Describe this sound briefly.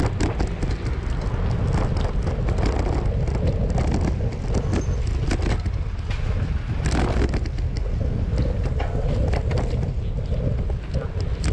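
Wind buffeting an action camera's microphone on a moving bicycle: a loud, steady rumble.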